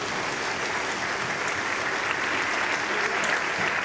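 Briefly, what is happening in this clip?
Audience applauding steadily.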